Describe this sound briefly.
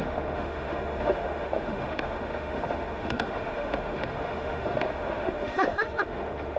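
Jeep driving slowly on a dirt and gravel road.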